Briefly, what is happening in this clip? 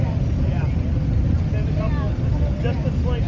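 Outdoor car-meet ambience: a steady low rumble of wind on the microphone and running car engines under scattered crowd chatter.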